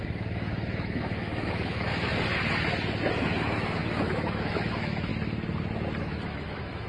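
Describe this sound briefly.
Steady wind noise on the microphone with surf washing on the shore.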